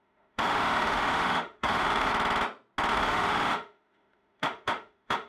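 Polarstar F1 HPA engine test-firing on compressed air: three rapid full-auto bursts of about a second each, then single semi-auto shots near the end.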